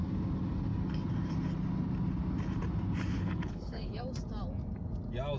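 Steady low road and engine rumble heard inside a moving car's cabin. From about three and a half seconds in it eases a little and voices come in over it.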